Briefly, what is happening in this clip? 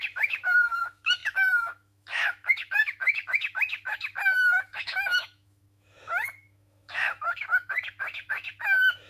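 Cockatiel chattering in long runs of quick, high chirps and warbles, broken by short pauses.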